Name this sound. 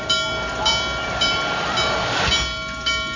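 locomotive bell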